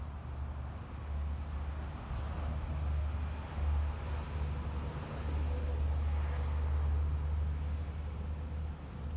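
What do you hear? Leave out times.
City street traffic.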